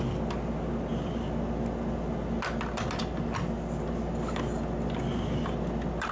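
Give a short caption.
Crazy Legs Learning Bug plastic toy being handled, with a steady low mechanical whir and scattered sharp clicks and taps of its plastic parts, about five in all.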